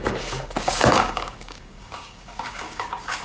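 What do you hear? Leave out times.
Small cardboard gift box being handled and opened: a string of taps, knocks and rustling scrapes as the card flap is lifted and a paper insert is pulled out.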